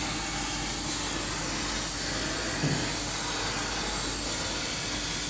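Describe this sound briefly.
CNC plasma cutting torch cutting through steel plate: a loud, steady hiss of the arc and gas jet with the spatter of sparks.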